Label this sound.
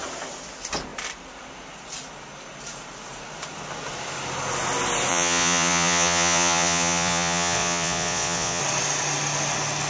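car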